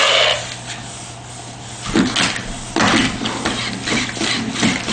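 WowWee Roboreptile robot toy moving, its motors and plastic legs clattering and clicking, with several sharp noisy bursts, the loudest at the start and about three seconds in.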